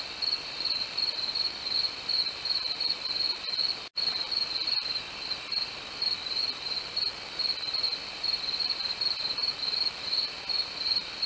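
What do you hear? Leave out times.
Night insects, crickets, chirping steadily in an even, rapid, high-pitched rhythm.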